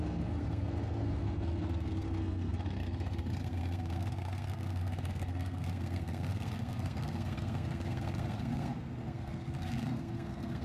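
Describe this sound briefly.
Drag-race cars' engines at full throttle on a drag strip.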